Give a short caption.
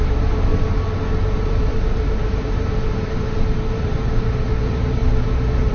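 Cabin noise inside a moving passenger vehicle: a steady low engine and road rumble with a constant hum over it.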